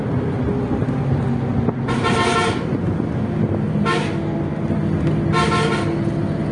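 A vehicle horn honks three times, a longer blast about two seconds in followed by a short one and another medium one, over the steady engine and road noise inside a moving bus.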